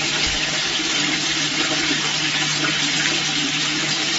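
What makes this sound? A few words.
background noise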